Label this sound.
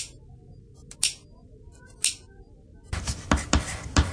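box cutter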